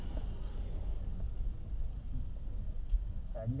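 Motorcycle ridden slowly over a dirt off-road track, its engine running at low speed under a heavy, uneven low rumble on the microphone.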